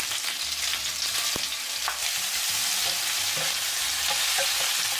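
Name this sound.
frying bacon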